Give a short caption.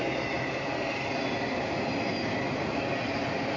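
Container well cars of a long intermodal freight train rolling past close by: a steady loud rumble of steel wheels on rail, with a wavering high squeal from the wheels over it.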